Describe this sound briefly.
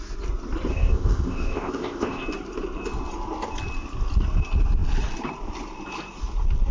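Sumitomo hydraulic excavator's diesel engine running under load while it digs and lifts wet paddy mud.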